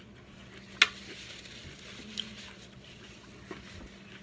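Chopsticks picking at fried rice on a glass plate: a faint scraping and rustling, with one sharp click against the plate about a second in and a few faint ticks later.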